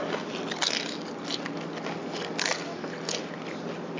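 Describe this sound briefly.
A person biting and crunching golgappe (crisp, hollow fried puri shells) one after another.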